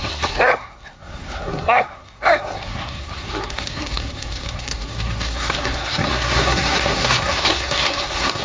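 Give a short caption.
Dogs barking in short bursts while playing.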